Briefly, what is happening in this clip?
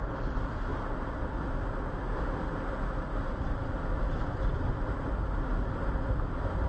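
Steady road noise inside a moving car's cabin: a continuous rumble of tyres and engine, with a faint steady high-pitched tone over it.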